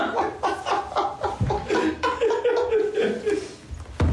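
A man laughing hard at his own joke, a run of short, rhythmic bursts of laughter, with a low thump near the end.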